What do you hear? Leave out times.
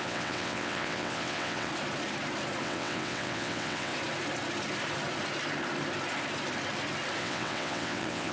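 Teknamotor 350 EB wood chipper running with its vibrating feed conveyor, which rattles as it shakes a load of wood offcuts along: a steady, loud mechanical din.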